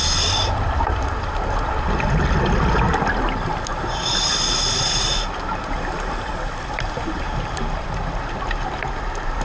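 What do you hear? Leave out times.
A scuba diver breathing through a regulator, heard underwater from the diver's own GoPro.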